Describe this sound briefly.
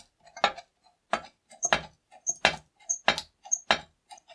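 Rusty metal fittings of a 1930s charcoal iron clicking and rattling as they are worked by hand, the loose handle grip turning on its rivet.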